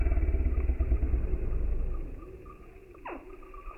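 Slowed-down sound of slow-motion footage, deep and muffled: a low rumble that drops away about two seconds in, then a single falling whistle a little after three seconds.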